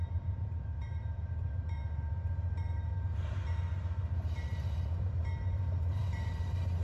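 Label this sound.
freight train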